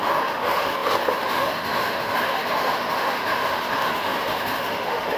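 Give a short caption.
Union Pacific 844, a 4-8-4 steam locomotive, standing with a steady hiss of steam.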